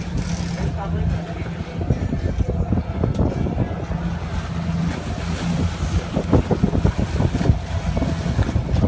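A fishing boat's engine running with a steady low drone, with wind on the microphone. Irregular knocks and clatter run through most of it, starting about one and a half seconds in.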